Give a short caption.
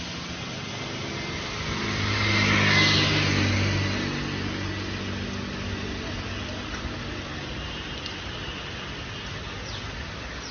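Steady outdoor rain hiss.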